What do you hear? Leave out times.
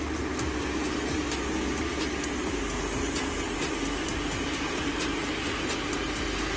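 JCB VM115 single-drum roller running steadily as it drives slowly over loose soil, a constant heavy diesel drone.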